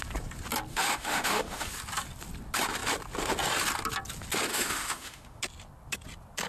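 Snow and ice crunching and scraping as an ice-fishing hole is dug and chopped open with an ice chisel. About two-thirds of the way in, the crunching gives way to a few single sharp knocks of the chisel on ice.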